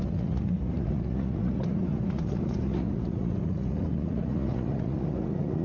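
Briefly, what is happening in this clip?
Front-loader garbage truck's engine and hydraulics running steadily as the lift arms lower the emptied dumpster.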